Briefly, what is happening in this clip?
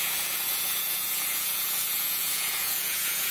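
Dry ice blaster nozzle jetting compressed air and dry ice pellets against a wire wheel rim: a loud, steady hiss.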